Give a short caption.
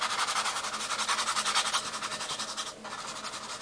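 Paintbrush scrubbing paint onto a canvas in rapid scratchy strokes, with a few brief pauses.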